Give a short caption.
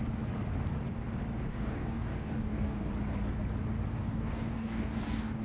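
Motorboat engine running steadily under way, with water rushing past the hull and wind on the microphone.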